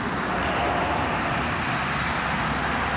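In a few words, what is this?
aircraft tug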